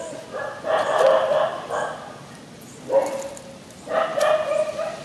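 Baby macaque giving several drawn-out, even-pitched cries, each up to about a second long.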